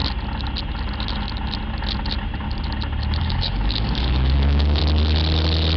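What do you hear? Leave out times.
Cessna 172's piston engine and propeller going from low power to full power.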